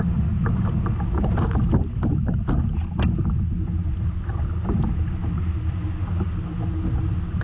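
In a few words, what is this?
river rapids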